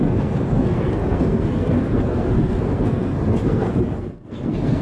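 Shonan Monorail suspended car running at speed, heard from inside the cabin: the steady rumble of its rubber tyres in the overhead track beam. The noise dips away briefly a little over four seconds in.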